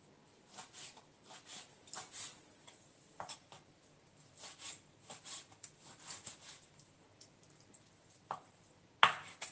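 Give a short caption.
Kitchen knife slicing raw pork on a plastic cutting board: a run of soft cutting strokes with the occasional sharper knock of the blade on the board.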